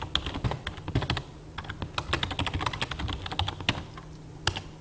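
Typing on a computer keyboard: a quick run of keystrokes entering a web address, broken by two short pauses.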